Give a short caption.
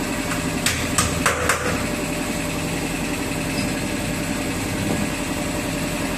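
Steady mechanical machine hum.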